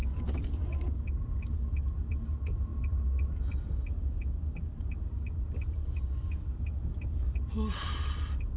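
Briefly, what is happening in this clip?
Heavy, steady low rumble of a car driving on a snowy highway, heard from inside the cabin.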